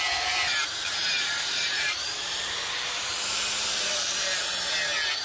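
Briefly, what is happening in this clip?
Handheld angle grinder with an abrasive disc grinding the steel of a knife blade.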